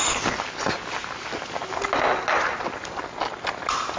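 A person eating: a short slurp from a small bowl right at the start, then chewing with scattered clicks and clinks of metal chopsticks and dishes, the loudest about two seconds in.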